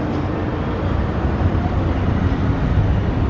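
Steady loud rumble of vehicle noise, even throughout.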